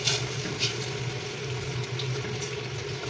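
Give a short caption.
Sugar syrup bubbling in a steel pan while a metal spoon stirs it, with a steady hiss and scattered clinks of the spoon against the pan.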